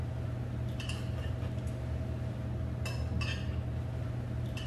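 Chopsticks clinking against a metal serving pan and dishes while a meal is eaten, in three short bursts about every two seconds, over a steady low hum.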